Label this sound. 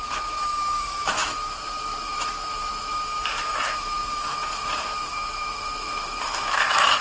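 toy excavator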